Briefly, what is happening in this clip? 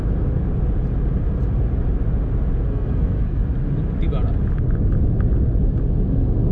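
Steady low road and engine rumble inside a moving car's cabin.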